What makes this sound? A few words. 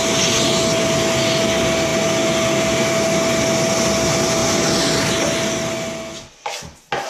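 vacuum cleaner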